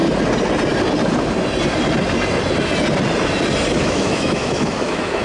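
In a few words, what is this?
train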